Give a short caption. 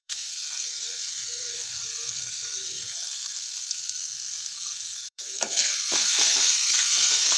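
Onion-tomato masala sizzling in oil in a steel kadhai, with a perforated steel spoon scraping and clinking against the pan as it is stirred.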